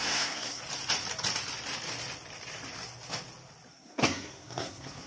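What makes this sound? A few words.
cooking pan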